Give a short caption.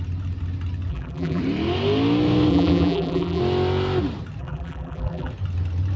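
Drag racing car's big Chevrolet V8 rumbling at a lumpy idle.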